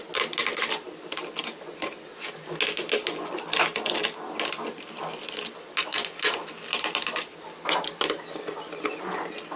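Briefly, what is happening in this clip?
Irregular small clicks, taps and light rattles of hands and a small screwdriver working on a Toshiba laptop's plastic underside.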